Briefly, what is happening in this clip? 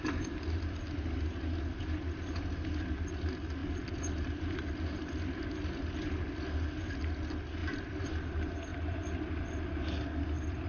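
Steady rumbling wind and road noise of a moving ride.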